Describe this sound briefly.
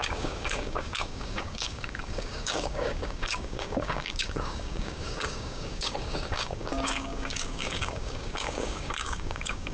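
Close-up chewing of a mouthful of rice and curry eaten by hand, with many sharp clicks from the mouth.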